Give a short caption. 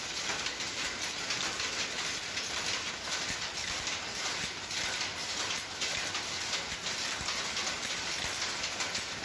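Power loom weaving silk brocade cloth: a fast, steady clatter of the running machine that never lets up.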